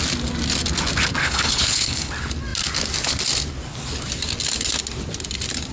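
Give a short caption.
Mountain Hardwear EV3 tent fabric rustling and crinkling in irregular bursts as the tent body is pulled out of its stuff sack and handled on a groundsheet.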